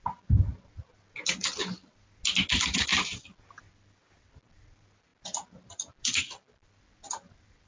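Computer keyboard typing in short bursts: a quick run of keystrokes about one and a half seconds in, a faster run about two and a half seconds in, then a few single key presses spaced a second or so apart. A soft low thump comes just before the first burst.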